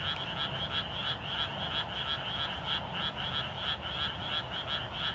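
A chorus of frogs calling, many croaks overlapping in a steady, rapid rhythm of several calls a second.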